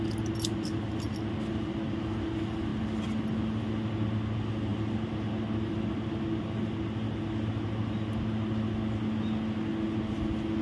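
Steady low hum with a constant pitched drone, typical of a motor or appliance running in the room, with a few light ticks in the first second or so.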